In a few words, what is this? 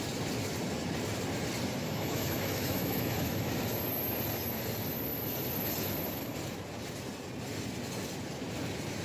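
freight train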